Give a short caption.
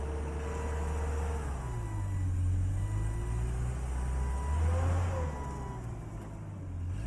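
LP-gas engine of a 2006 Combilift C6000 multidirectional forklift revving up and down as it drives and manoeuvres.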